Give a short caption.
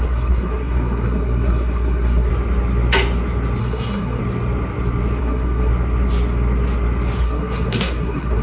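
Classroom room tone: a steady low hum with a few faint steady tones over it, and scattered small clicks and taps now and then.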